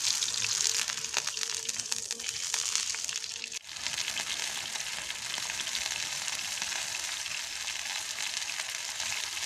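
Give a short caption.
Steak sizzling in a hot frying pan over a campfire.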